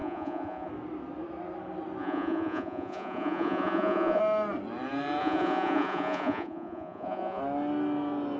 Cattle Market, St Joseph, MO, USA - Cows mooing in a stockyard in St Joseph, Missouri, USA.
Hundreds of cows mooing outside a cattle market, waiting in a stockyard for be sale and sent to some feedlot (for most of them). Sound recorded by a MS setup Schoeps CCM41+CCM8 Sound Devices 788T recorder with CL8 MS is encoded in STEREO Left-Right recorded in may 2013 in St Joseph, Missouri, USA.